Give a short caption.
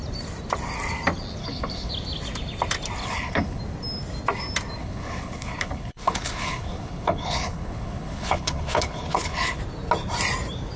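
Chef's knife cutting through zucchini and eggplant and knocking on a wooden cutting board in irregular sharp strokes.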